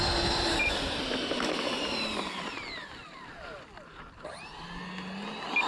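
Twin electric ducted fans of an Arrows RC MiG-29 jet whining at taxi throttle. The whine falls away in pitch as the throttle is pulled back, then rises again near the end as the jet taxis on.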